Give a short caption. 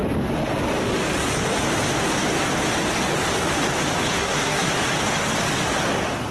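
E5-series Shinkansen passing through a station at high speed.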